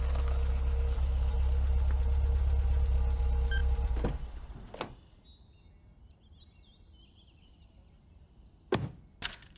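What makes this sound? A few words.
door lock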